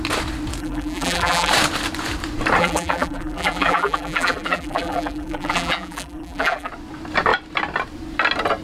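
Irregular crunching, snapping and knocking from hands-on work with building materials, the strokes coming in uneven bursts, over a steady low hum.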